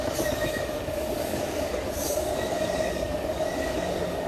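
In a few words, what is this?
passenger train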